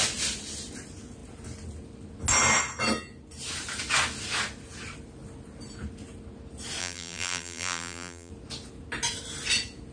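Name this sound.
plastic bag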